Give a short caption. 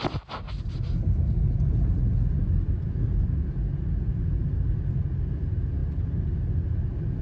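Car driving at road speed, heard from inside the cabin: a steady, loud, low rumble of tyre, road and engine noise.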